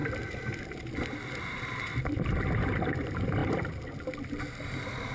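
Muffled underwater noise through a camera's waterproof housing: a low rumble with bubbling from scuba divers' exhaled air, and a sharp knock about two seconds in.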